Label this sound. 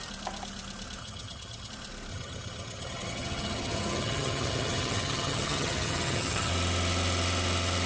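car engine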